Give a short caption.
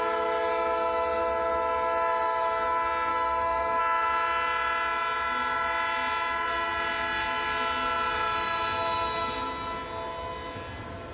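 A Norfolk Southern diesel freight locomotive sounding a long multi-note air horn as the train approaches and passes.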